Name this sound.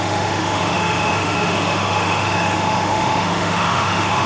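tool post grinder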